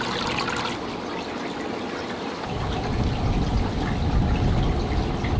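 Water trickling and splashing steadily into a fish tank, the return flow of its filter. A low rumble comes in about three seconds in.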